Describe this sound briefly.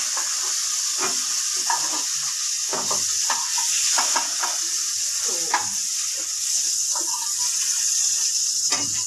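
Food sizzling in hot oil in a metal pan, a steady hiss, while a metal spatula stirs and scrapes against the pan with irregular scrapes and knocks.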